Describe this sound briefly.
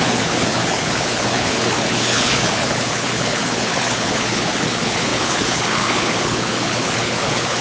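Steady rushing and splashing of water circulating through an aquarium's filter or pump, with a low steady hum underneath.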